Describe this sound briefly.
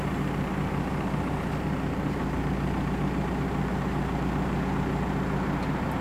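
Backhoe's diesel engine running steadily as its hydraulic arm lifts a log.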